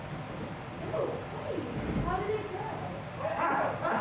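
A person's voice whining and whimpering, sliding up and down in pitch, then a louder burst of voice near the end.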